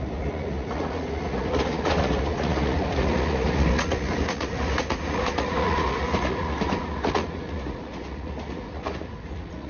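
Hiroshima Electric Railway 'Green Liner' tram passing close by, its wheels clacking sharply over rail joints in a run of clicks through the middle, over a steady hum. The sound then fades as it moves away.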